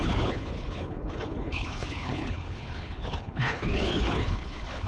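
Electric motor of a Traxxas Slash RC car whining as it revs up and down, a higher rise-and-fall about three and a half seconds in, over a steady low rumble.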